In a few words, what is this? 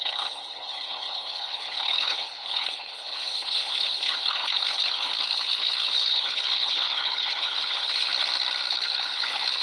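tractor engine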